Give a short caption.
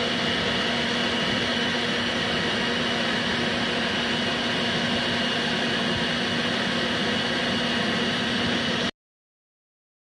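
Milwaukee cordless battery blower running steadily.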